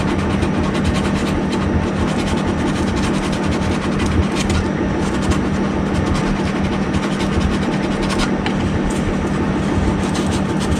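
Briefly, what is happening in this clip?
Coarse 180-grit sandpaper rubbed by hand in quick short strokes over filler putty on a plastic model hull, roughing down the puttied seams. The scratching runs on evenly throughout.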